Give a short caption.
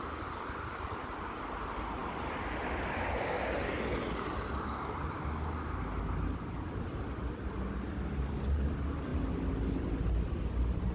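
Road traffic.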